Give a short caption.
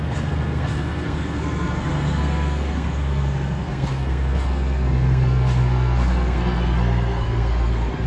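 East Midlands Railway Class 222 Meridian diesel multiple unit passing along the platform, its underfloor diesel engines droning low as the coaches go by, with scattered sharp clicks.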